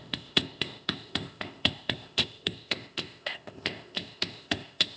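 Hammer tapping a motorcycle's toe shift lever onto its splined shift shaft, about four quick strikes a second, each with a short ring. The lever is a tight fit on the splines and is being driven on by force.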